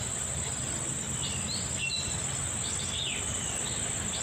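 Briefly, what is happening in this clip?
Cinereous tits (gelatik batu) giving short, quick chirping calls in several brief bouts, over a steady high drone of insects.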